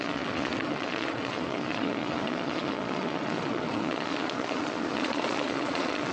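Gravel bike tyres, Pirelli Cinturato, rolling steadily over a loose gravel lane: an even rolling hiss with a faint steady hum and a few small ticks of stones under the wheels.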